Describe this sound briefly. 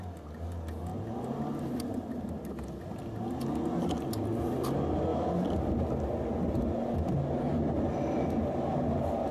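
Car driving through city streets.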